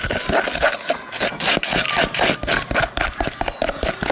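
A clear plastic utensil scraping and stirring a thick, pasty toothpaste and baking soda mixture against the sides and bottom of a plastic tub, in quick, irregular scrapes and clicks.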